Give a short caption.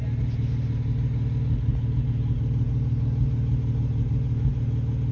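Honda V6 engine idling at the exhaust tailpipe, running rough and uneven: a misfire, which the owner puts down to fouled spark plugs.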